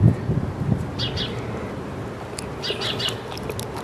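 Small birds chirping in short calls, a pair about a second in and a quick run of several more around three seconds in.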